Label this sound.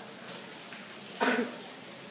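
running water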